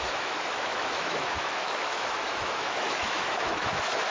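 Shallow river rushing steadily over a rocky riffle, a little louder in the last second or so.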